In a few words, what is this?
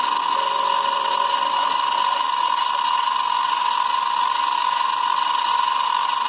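milling machine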